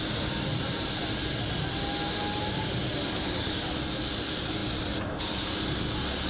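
Compressed-air gravity-feed paint spray gun hissing steadily as it atomises paint. The hiss cuts out briefly about five seconds in, then resumes.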